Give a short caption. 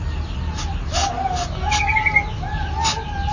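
Birds calling.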